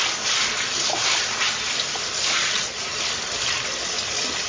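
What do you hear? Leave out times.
Kitchen tap running into a stainless steel sink while a hand stirs azuki beans in a mesh strainer to rinse them, with small irregular clicks and splashes.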